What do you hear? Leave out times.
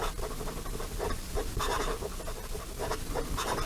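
Extra-fine nib of a Kaco Acanthus fountain pen writing quickly on lined notebook paper: a faint run of short, irregular pen strokes. The nib is toothy on the paper but not scratchy.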